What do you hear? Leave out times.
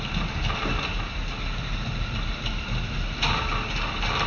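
Small mobile robot's drive motors and gears whirring in a steady high whine as it manoeuvres, with scattered clicks and knocks.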